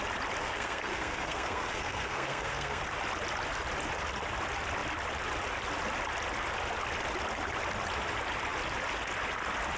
standing at the spring river flow. recorded with Sennheiser Ambeo headset.
19 March 2021, 16:50